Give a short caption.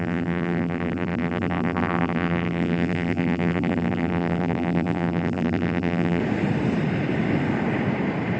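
Steady rushing outdoor noise, wind-like, picked up by a launch-pad microphone, with no distinct events. The Atlas V is still on the pad during the countdown, so this is not engine noise.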